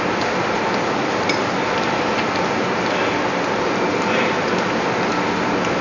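Steady rushing background noise of a carrier's hangar bay, with faint, scattered light taps of a column of sailors' shoes on the deck as they march past.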